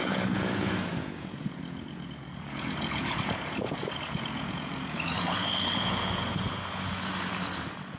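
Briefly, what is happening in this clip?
Sling 2 light aircraft's Rotax 912 engine running at taxi power as the plane moves off across the apron.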